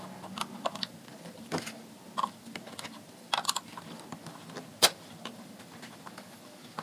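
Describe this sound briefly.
Small screwdriver clicking and scraping in the screws of a portable speaker's circuit board as they are backed out, with the plastic housing tapping in the hand.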